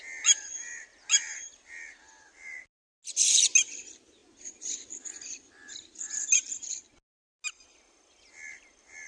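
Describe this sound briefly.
Red-wattled lapwing calling in faint series of short, repeated notes, several to a burst, mixed with thinner high chirps.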